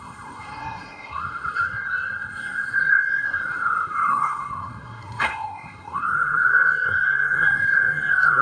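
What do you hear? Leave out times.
Emergency vehicle siren wailing: each cycle rises quickly, holds high.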